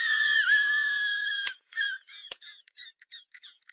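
A long, loud, high-pitched cry that holds one pitch for nearly two seconds and breaks off suddenly, followed by a quick run of short chirping calls.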